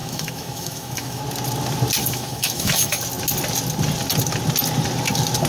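A vehicle engine running with a steady low hum, heard from inside a pickup truck's cab, with scattered sharp rattles and clicks as the truck is towed out of mud on a chain by a tractor.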